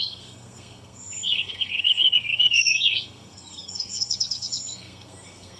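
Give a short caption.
Songbirds singing.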